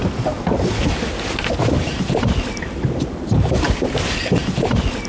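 Small waves slapping and lapping against the hull of a drifting boat, an irregular run of soft knocks and splashes.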